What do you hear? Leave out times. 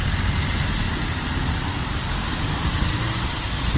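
An RET city tram approaching along its track toward the stop, mixed with passing street traffic: a steady rumble and hiss.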